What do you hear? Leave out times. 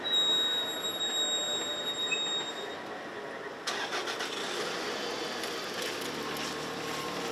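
Railway level crossing with its barrier arms lifting after a train.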